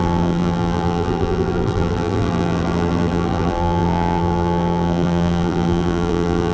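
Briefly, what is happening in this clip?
KTM 990 Adventure's V-twin engine under way on the road, its pitch rising and falling with the throttle.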